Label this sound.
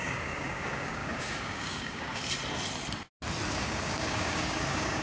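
road traffic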